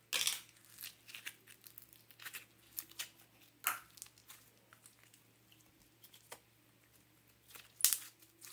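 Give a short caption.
Slime being squeezed and pressed by hand in a glass dish, giving irregular sharp clicks and pops as trapped air bursts.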